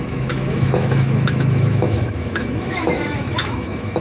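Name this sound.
stir-frying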